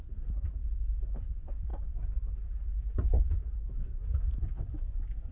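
Steady low rumble inside a TGV passenger carriage, with scattered light clicks and knocks and one louder knock a little past halfway.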